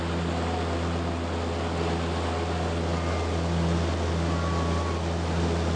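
A boat's engine running steadily under way, a constant low drone with the rush of water and wind over it.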